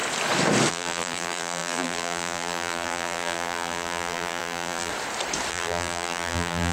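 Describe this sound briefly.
Steady rush of a fast river.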